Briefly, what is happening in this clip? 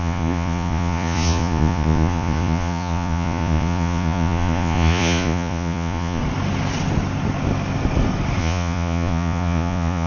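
Sonalika DI 47 RX diesel tractor engine running steadily on the road while towing a thresher, with road and wind noise and a few sharp knocks or rattles.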